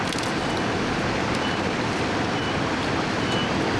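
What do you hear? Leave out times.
River water rushing over rocks in a steady noise.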